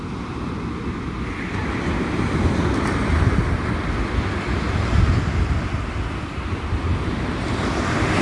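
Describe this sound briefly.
Ocean surf breaking and washing up the shore, the level swelling and easing with each wave, with wind rumbling on the microphone.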